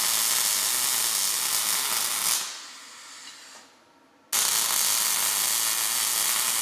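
Wire-feed welder arc welding a steel bracket: a loud, steady hiss that stops about two seconds in and starts again about two seconds later for a second weld.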